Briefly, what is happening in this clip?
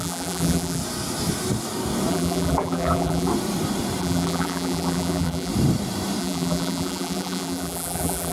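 Train running along the track with a continuous rumble and repeated clicks and knocks from the wheels and rail joints.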